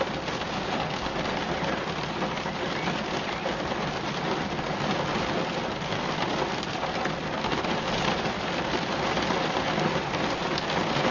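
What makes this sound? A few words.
rain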